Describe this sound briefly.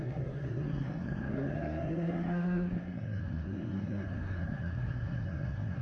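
Motorcycle engine running steadily while riding, heard from on board the bike.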